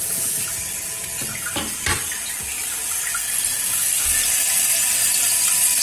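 Water running into a toilet tank through a newly replaced fill valve after the supply is turned back on: a steady hiss of the tank refilling. One sharp click about two seconds in.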